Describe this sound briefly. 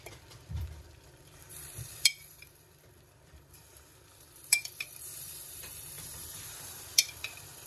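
Cooking in a pan: a utensil clinking and scraping against the pan at irregular intervals over a faint sizzle of frying food.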